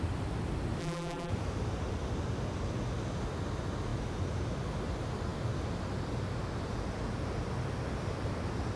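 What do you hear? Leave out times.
Steady rushing of a mountain stream.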